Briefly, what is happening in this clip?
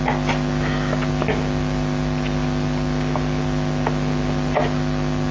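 Steady electrical hum, with a few faint clicks and taps as a small knife picks at the tape on a cardboard figure box.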